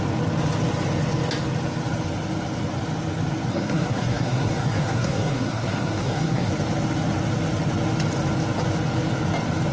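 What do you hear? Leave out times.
Beef stew with bell peppers sizzling as it simmers in a nonstick pan, over a steady low hum, with a few sharp knocks of a wooden spatula against the pan while it is stirred.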